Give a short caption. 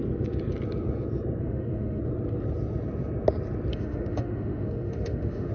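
Steady low rumble with a faint hum.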